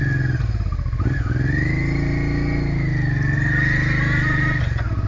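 1997 Honda NTV 650's V-twin engine pulling away along the road. Its note rises, drops about half a second in, climbs again and drops once more near the end, as at gear changes.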